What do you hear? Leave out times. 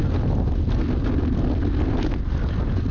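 Wind rushing over the microphone of a GoPro action camera on the move, with the rolling noise of travel along a gravel trail: a steady, low rumble.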